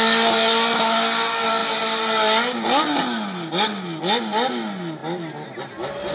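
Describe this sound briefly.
A car doing a long burnout: the engine held at high revs with the rear tyres screeching.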